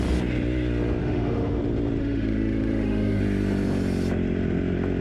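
Honda CRF150R dirt bike's single-cylinder four-stroke engine running at a fairly steady pitch.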